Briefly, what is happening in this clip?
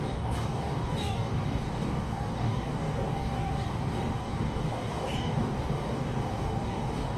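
Siemens C651 metro train running at speed, heard from inside the carriage: a steady low rumble of the wheels on the rails with a whine held at a steady pitch.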